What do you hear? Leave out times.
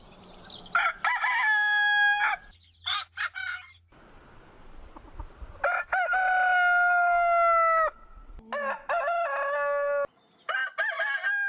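Roosters crowing one after another, about ten long cock-a-doodle-doo crows from different birds, each cut off abruptly as the next begins.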